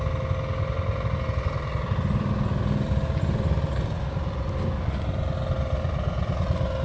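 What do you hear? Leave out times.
Rice combine harvester's engine running steadily, a constant low rumble with a faint steady hum above it.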